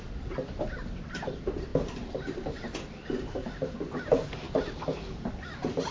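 Wind buffeting the microphone as a steady low rumble, with many short, irregular low knocks scattered through it.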